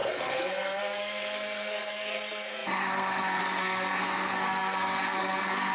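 Electric countertop blender starting and running, pureeing watermelon chunks with sugar and water. The motor's pitch rises as it spins up just after the start, then runs steadily, getting louder about three seconds in.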